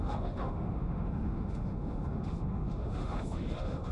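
Several people talking in brief snatches over a steady low rumble.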